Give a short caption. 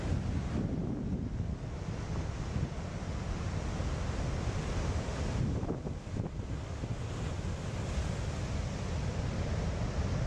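Heavy hurricane-driven surf breaking and churning over a rocky shore, with strong wind buffeting the microphone. The din is continuous and eases only briefly a couple of times.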